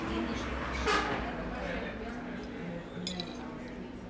Restaurant Fulir, disappeared in transition, Zagreb, Croatia - sounds from 10 years ago
sounds of Ilica street with trams passing by recorded from the inside of a restaurant in quiet hours ( the identity and design of the restaurant were dedicated to one of the best Croatian films); exists no more
City of Zagreb, Croatia